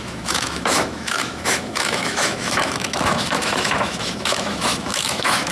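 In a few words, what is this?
scissors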